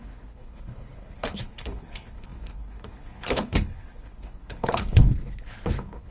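Wooden interior door being bumped and moved, a run of irregular knocks and thuds, the loudest a deep thump about five seconds in.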